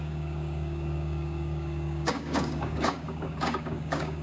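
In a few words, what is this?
excavator engine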